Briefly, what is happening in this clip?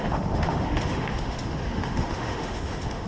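Mountain bike riding a dirt singletrack: wind buffeting the microphone over the rumble of the tyres rolling on dirt, with scattered sharp clicks and rattles from the bike over bumps. A faint steady high tone sits underneath.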